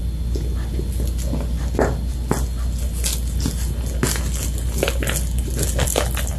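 A terrier puppy chewing and tugging a large plush toy: scattered soft rustles and bites on the fuzzy fabric, with one sharper click about one and a half seconds in.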